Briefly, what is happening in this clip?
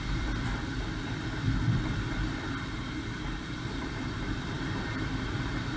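Passenger train running along the track: a steady rumble of wheels and running gear.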